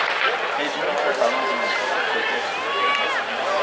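A starting pistol fires one sharp shot that opens the race, and a short echo follows. Spectators then talk and call out over crowd noise.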